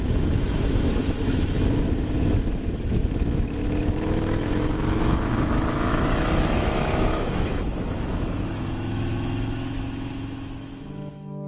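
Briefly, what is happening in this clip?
Harley-Davidson Sportster V-twin engine pulling along the road at speed with steady wind rush. It rises in pitch a couple of times as the bike accelerates.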